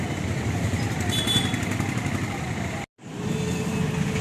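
Street traffic: cars and motorbikes running past, a steady rumble with one vehicle's pitch falling as it goes by. The sound cuts out completely for a moment about three seconds in.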